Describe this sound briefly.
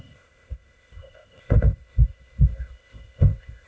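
About ten soft, low thumps at irregular intervals, heard close to the computer's microphone: knocks and handling on the desk or laptop.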